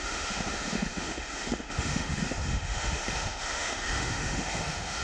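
Steady rushing noise of skiing downhill at speed: wind buffeting the camera's microphone, with the hiss of skis running over snow.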